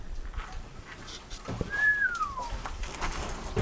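A single high whistled animal call about two seconds in: it holds briefly, then slides down in pitch.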